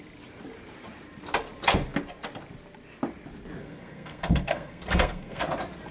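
Interior doors being handled: sharp latch clicks and knocks about two seconds in, then heavier door thuds around four and a half and five seconds.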